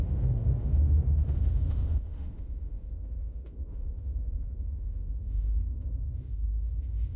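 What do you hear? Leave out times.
Low rumble of a Scania Astromega double-decker bus driving, its engine and road noise heard from inside the upper-deck cabin.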